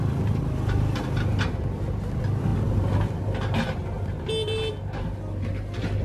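Scooter riding over a rough dirt track: a steady engine and road rumble, with a short horn beep about four and a half seconds in.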